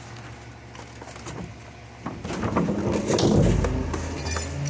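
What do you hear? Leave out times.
Rear-loader garbage truck's diesel engine running.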